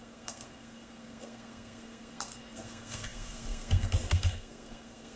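Computer keyboard typing: a few faint clicks, then a quick run of keystrokes about three and a half seconds in, as a short word is typed into a search box.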